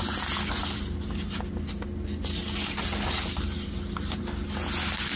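Paper rustling as the thick pages of a handmade junk journal are turned and paper cutouts are handled, with louder rustles near the start and again near the end.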